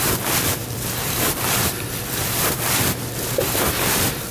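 Hand work at a machine vise on a steel block: a string of short, irregular scraping and rustling strokes over a faint steady hum.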